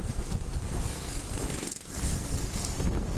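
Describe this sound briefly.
Loud wind rushing and buffeting over the microphone, mixed with engine and tyre noise from a vehicle travelling along a road.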